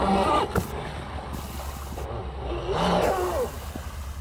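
Deltaforce 35 RC speedboat's 1900 kV brushless motor whining in short bursts of throttle. The first burst lasts under a second at the start. The second swells about two and a half seconds in and falls in pitch as it comes off the throttle.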